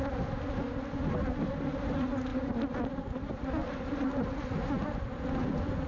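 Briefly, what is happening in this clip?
A mass of agitated honeybees from a defensive colony buzzing loudly around the beekeeper. It is one steady hum that swells and eases but never stops, the sound of bees attacking and stinging.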